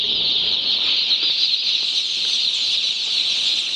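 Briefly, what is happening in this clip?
A large crowd of broiler chicks peeping continuously in a dense, high-pitched chorus of overlapping cheeps.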